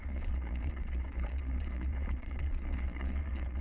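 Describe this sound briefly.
Steady low wind rumble on an action camera's microphone as a cyclocross bike is ridden fast over bumpy grass and mud, with occasional knocks and rattles from the bike.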